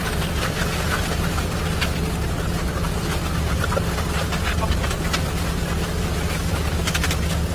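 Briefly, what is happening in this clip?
Concrete mixer truck's diesel engine running steadily with a low hum while the drum turns, with scattered clicks and scrapes of hand tools working wet concrete.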